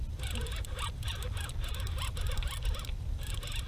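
Water splashing and trickling against a sit-on-top fishing kayak out on the water, an irregular crackle that thins briefly about three seconds in, over a steady low rumble of wind on the microphone.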